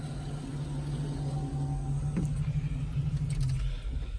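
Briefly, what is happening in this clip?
1993 Jeep Wrangler YJ's 4.0-litre straight-six idling steadily, heard through its exhaust with no exhaust leak.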